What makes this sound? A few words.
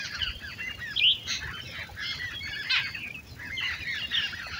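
birds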